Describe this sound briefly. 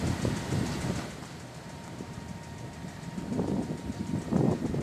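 Pickup truck's 3.9 L V6 gas engine idling.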